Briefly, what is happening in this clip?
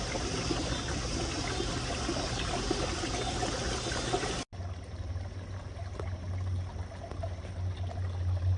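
Small garden-pond waterfall trickling and splashing steadily.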